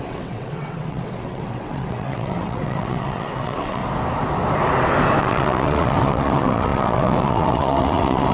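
A distant engine, heard as a broad hum that grows steadily louder through the second half, with a faint tone rising slowly near the end. Short high chirps come now and then over it.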